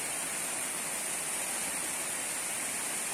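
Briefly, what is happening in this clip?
Rushing white water of a river cascading over rock slabs, a steady rush of water.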